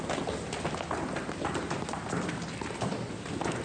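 Horse hooves clip-clopping irregularly on a hard street surface, several strikes a second, over a steady background hiss.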